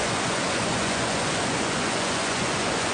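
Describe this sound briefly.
Kali Gandaki river rushing in loud, steady rapids over rocks.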